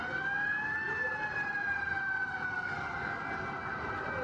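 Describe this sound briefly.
Wailing siren.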